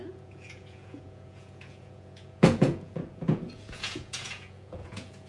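Metal kitchenware clattering around a stainless steel roasting tray: a loud sharp knock and rattle about two and a half seconds in, then a few more knocks and scraping sounds.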